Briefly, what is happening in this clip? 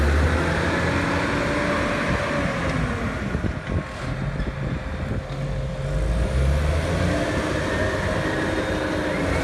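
Diesel engine of a JCB 722 articulated dump truck running as the truck drives slowly past, its pitch shifting as it turns and moves on.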